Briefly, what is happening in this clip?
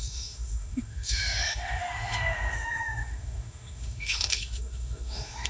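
Chickens calling over and over, with a rooster crowing among them.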